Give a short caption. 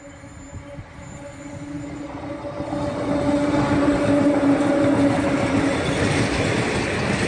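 Freight train passing.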